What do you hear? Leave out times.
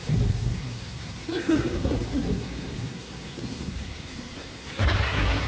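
Thunderstorm sounds layered into a dark ambient piece: low rolling rumble and rain-like hiss.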